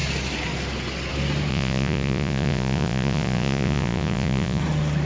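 Car engine heard from inside the cabin as the car drives through deep mud ruts; a steady low drone that steps up and grows louder about one and a half seconds in as the driver gives it more throttle.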